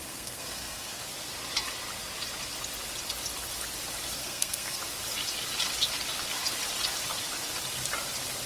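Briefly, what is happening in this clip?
Tempura-battered mangrove snapper fillets frying in hot oil in a steel pan: a steady sizzle with scattered small pops and crackles.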